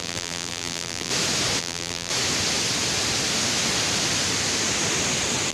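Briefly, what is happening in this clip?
Water rushing and churning through the open gates of a canal head regulator: a loud, steady rush of white water.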